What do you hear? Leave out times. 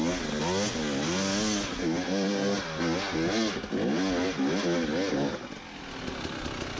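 Dirt bike engine revving up and down over and over under quick changes of throttle as it climbs a rocky trail.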